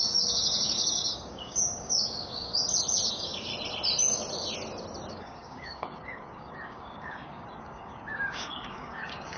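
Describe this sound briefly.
Songbirds singing and chirping.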